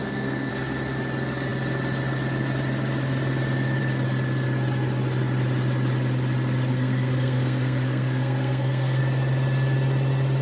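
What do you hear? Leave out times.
Steady, loud drone of a heavy engine running at a constant speed.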